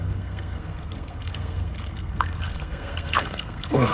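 Shallow river water running and rippling over rocks around a wader's legs, a steady low rush, with a couple of faint knocks and a sharper one just before the end.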